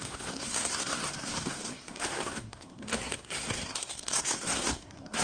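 Crinkly wrapping being handled: an irregular crackling and rustling that comes and goes, with a couple of brief lulls.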